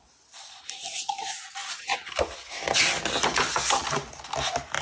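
A picture book's paper pages being turned by hand: irregular rustling and sliding of paper, starting about a second in.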